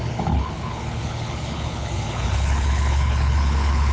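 Semi truck's engine rumbling as it comes up the road, the low rumble growing louder from about halfway through.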